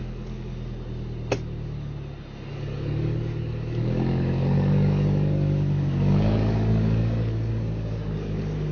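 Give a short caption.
A 4x4's engine heard from inside the cabin while driving on loose sand.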